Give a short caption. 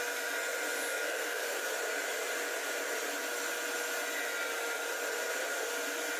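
Homemade drill press running steadily with a motor whine while drilling holes through plywood.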